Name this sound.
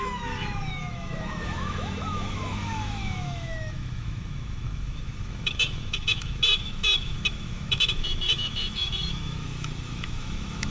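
siren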